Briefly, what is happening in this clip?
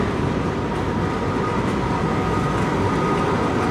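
Eurotram low-floor electric tram running on its rails.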